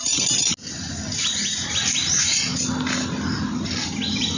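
A wire whisk clicks against a steel bowl for under a second, then an abrupt change to steady outdoor background with birds chirping in short quick groups, twice.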